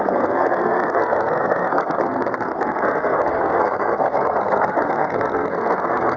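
Small sightseeing boat under way on a river: a steady, even rushing noise of the boat moving through the water, with no change across the few seconds.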